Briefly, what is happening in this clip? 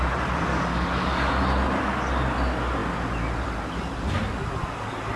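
A car engine running steadily close by over a haze of road traffic noise.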